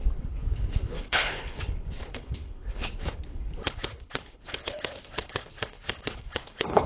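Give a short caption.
Airsoft guns firing: sharp clicks and pops in irregular bursts.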